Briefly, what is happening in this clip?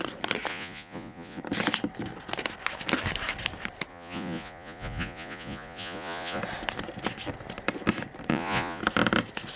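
A sheet of paper being folded and creased by hand, crinkling and rustling in a long series of short bursts.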